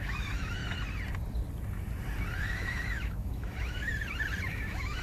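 Spinning reel being cranked to fight a hooked fish, its gear whine wavering up and down in pitch as the cranking speed changes, over wind rumbling on the microphone.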